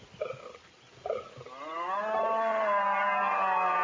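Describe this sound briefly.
Red deer stag roaring in the rut: three short grunts.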